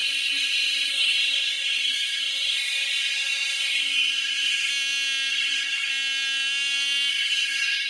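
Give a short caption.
Cox .049 two-stroke glow engine running at high revs with a high, steady whine up close.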